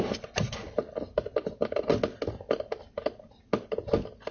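Hand screwdriver driving a small screw through a D-ring picture hanger into a 3/4 inch white pine board: a run of faint, irregular clicks and scrapes, several a second, as the screw turns in.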